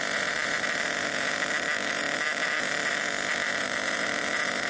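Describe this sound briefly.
Small two-stroke nitro glow engine of a Redcat Volcano SV RC truck running steadily during its first break-in run, a continuous high-pitched buzz.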